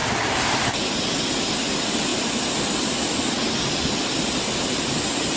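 Steady, even rushing noise with no distinct events, turning slightly softer and duller a little under a second in.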